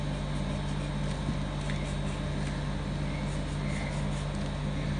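A steady low hum, with faint scratching of a pencil on paper.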